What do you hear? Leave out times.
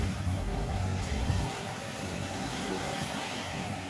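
An engine running steadily with a low hum.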